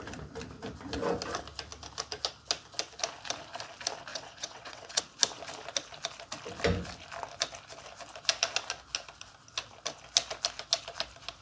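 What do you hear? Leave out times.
Wire whisk beating a thin mixture in an aluminium saucepan, its wires clicking rapidly and irregularly against the metal sides, with a couple of duller knocks of the pot.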